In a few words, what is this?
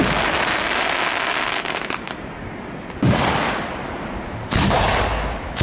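fireworks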